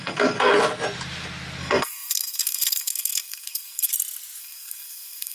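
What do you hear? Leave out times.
Yamaha G29 golf cart's primary drive clutch being fitted onto the engine shaft by hand, metal on metal.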